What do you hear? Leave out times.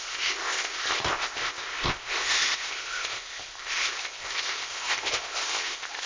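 Fabric rustling as a camouflage-pattern blanket is handled and spread out over a mat.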